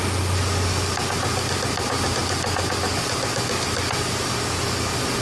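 Low steady hum with a scattering of faint small clicks, about a dozen over three seconds, as a syringe plunger is pushed in slowly and gently, feeding fluid through a thin tube.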